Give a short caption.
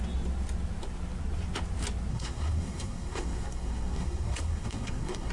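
Scattered light clicks and ticks of plastic parts and cables being handled inside an opened Brother DCP-T710W inkjet printer.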